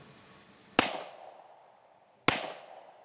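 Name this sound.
pistol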